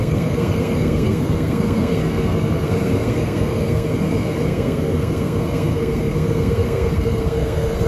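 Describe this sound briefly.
Class 60 diesel locomotive passing close by at the head of a freight train.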